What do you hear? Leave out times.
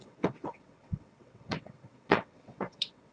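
Kittens scampering and pouncing on a fleece blanket.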